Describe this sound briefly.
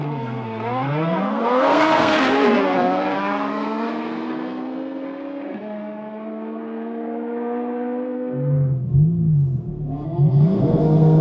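A twin-turbo Audi R8 V10 and a built Audi TT RS turbo five-cylinder accelerate flat out through the gears, heard from inside the cars. The engine note climbs in pitch in each gear and drops back at each upshift, many times over.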